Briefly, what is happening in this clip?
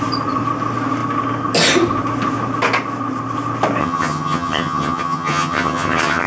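A steady electrical hum throughout.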